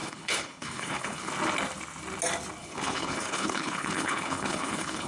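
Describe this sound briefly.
Water boiling steadily around a block of instant noodles in a metal karai.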